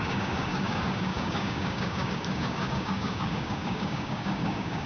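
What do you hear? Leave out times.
Steam-hauled train running with a steady rumble.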